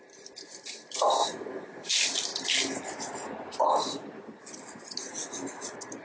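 Fingers pinching dry desiccated coconut from a bowl and sprinkling it over a tray, with faint rustling and a few short scrapes.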